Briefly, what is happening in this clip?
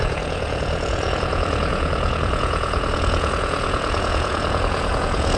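John Deere loader tractor's diesel engine idling.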